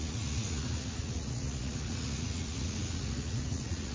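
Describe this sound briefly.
Steady rush of air with a low hum from a paint spray booth in operation, as a compressed-air paint spray gun sprays paint onto a panel.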